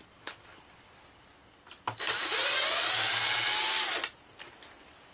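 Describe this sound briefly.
Cordless impact driver backing out screws from an electric unicycle's casing.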